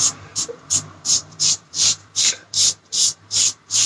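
Safety razor with a Treet blade scraping through about four days of stubble on a lathered chin. It goes in short, quick, even strokes, about three a second, on the first pass.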